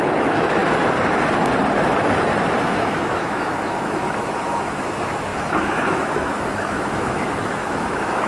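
Steady noisy wash of a large container ship passing close by, its bow wave and engine, with wind on the microphone; the noise eases a little partway through.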